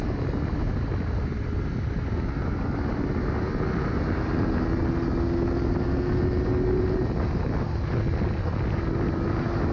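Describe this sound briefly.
1977 Honda CB125 twin's four-stroke parallel-twin engine running under way, its pitch rising several times as it pulls through the revs, with wind rushing over the microphone.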